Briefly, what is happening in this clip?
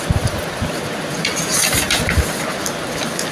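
Paper pages of a printed exam booklet being handled and turned.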